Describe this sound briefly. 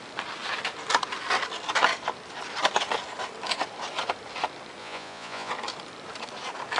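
Hobby knife blade slicing through a 3mm Depron foam sheet in short strokes, an irregular dry scratchy crackle, while cutting 45-degree bevels.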